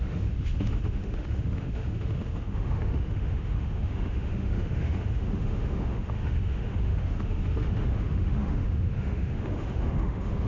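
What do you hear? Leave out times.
Wind buffeting the action camera's microphone while riding a mountain bike down a wet, muddy dirt trail, over the steady rolling rumble of the tyres, with a few light knocks.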